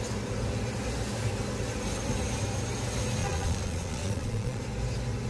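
Steady engine hum and tyre and road noise heard from inside a vehicle cruising at highway speed.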